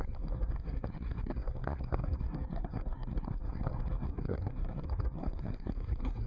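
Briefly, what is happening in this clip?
Steady wind rumble on the microphone mixed with water rushing and splashing against a Sunfish sailboat's hull as it sails through choppy water.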